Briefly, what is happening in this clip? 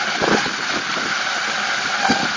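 Honeybees buzzing in a steady hum around hives stacked on a truck tray.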